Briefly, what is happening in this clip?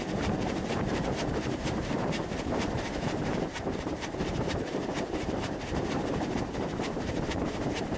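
Rebuilt Bulleid Battle of Britain class steam locomotive running along the line with a steady, rapid clatter, mixed with wind rushing over the microphone.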